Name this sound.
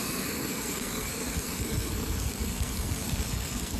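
sizzling steak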